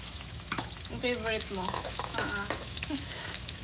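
Garlic sizzling as it sautés in hot oil in a pan, stirred with a utensil that knocks sharply against the pan several times.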